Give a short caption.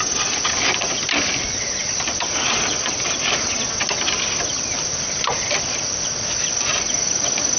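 Bamboo and wood being worked by hand: irregular knocks and taps.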